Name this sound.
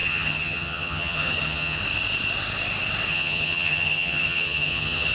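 jet, helicopter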